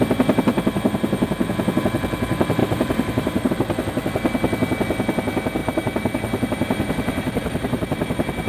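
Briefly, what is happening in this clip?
Helicopter rotor and engine noise heard from aboard the aircraft, steady with a rapid beat, across several edited shots.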